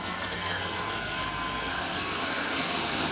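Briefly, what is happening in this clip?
A few clicks and a short steady beeping tone.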